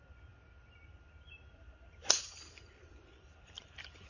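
A golf club striking a teed ball on a tee shot: one sharp crack a little over halfway through, ringing briefly after.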